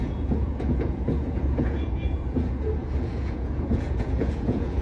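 Container freight wagons rolling past close by: a steady low rumble of steel wheels on the rails, with frequent clacks and knocks from the wheelsets.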